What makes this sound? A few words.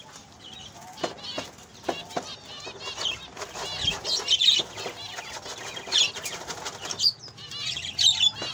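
finch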